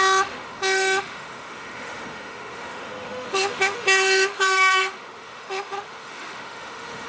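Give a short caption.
Lorries in a convoy driving past on a motorway, engines and tyres rushing steadily, while truck horns sound in short repeated blasts, several notes together, in bursts again and again.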